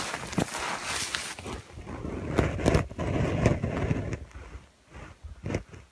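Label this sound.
handling noise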